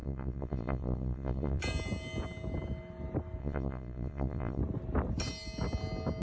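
Large bronze Tide and Time Bell struck twice, about three and a half seconds apart, each strike ringing on in a rich cluster of lingering tones, with the hum of an earlier strike still sounding at the start.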